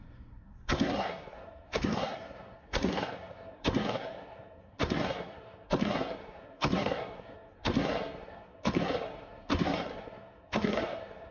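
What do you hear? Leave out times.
Daniel Defense MK18 short-barrelled 5.56 mm rifle firing single shots in semi-auto.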